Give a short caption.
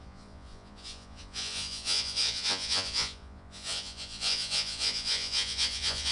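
Sharp utility-knife blade paring rigid polyurethane foam in quick, short scraping strokes. The strokes come in several runs with brief pauses between them.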